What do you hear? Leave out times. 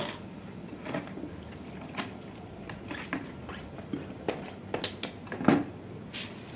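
Irregular knocks, clatters and scrapes of cleaning gear being handled and a long-handled mop worked against a car's body, with a few much louder thumps among them.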